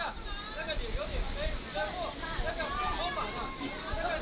Shisan Rd., Chenggong Township - Tourists
Tourists from China, Sound of the waves, The weather is very hot
Taitung County, Taiwan, 8 September 2014, 10:34